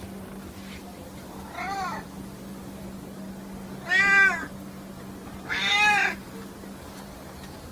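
Ginger domestic cat meowing three times, about two seconds apart, each meow rising and then falling in pitch. The middle meow is the loudest and the first the faintest.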